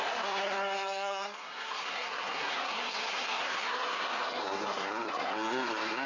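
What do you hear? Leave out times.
Rally cars, among them a BMW E36 3 Series, a Mitsubishi Lancer Evolution and an Opel Manta, passing one after another at full throttle. The engines rev hard, their pitch climbing and dropping repeatedly through gear changes and lifts off the throttle.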